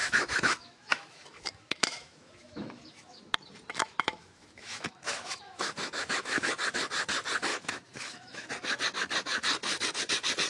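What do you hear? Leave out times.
Sandpaper wrapped on a wooden block rubbed rapidly back and forth against the edge of a homemade sanding disc.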